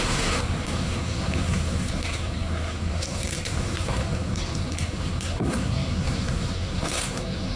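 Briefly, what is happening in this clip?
Scattered rustles and taps of boxed packaging in a plastic bag being handled.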